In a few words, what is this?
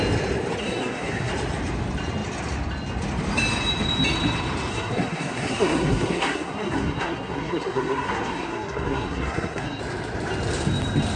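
freight train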